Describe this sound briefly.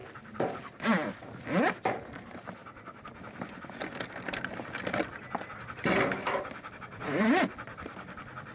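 Dogs panting, with a couple of louder spells of clunks and short rising squeaks while they are loaded into plastic kennels in a pickup bed.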